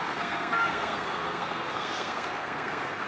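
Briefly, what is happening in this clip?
Street traffic: motor vehicles running and passing steadily, with short horn toots now and then.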